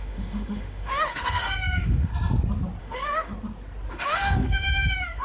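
Newborn goat kid bleating: a run of about four short, high-pitched bleats, roughly a second apart.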